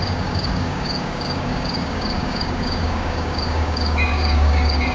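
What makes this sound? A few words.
cricket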